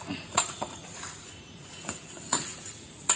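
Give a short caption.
A hand kneading and mashing spiced chicken mince in a stainless steel bowl: soft squishing, with scattered light clicks and knocks of the metal bowl at irregular moments.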